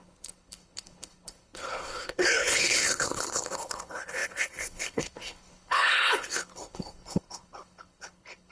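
A man laughing hard and almost silently: wheezing, breathless laughter in short puffs, with gasps and two louder breathy bursts, about two seconds in and about five and a half seconds in.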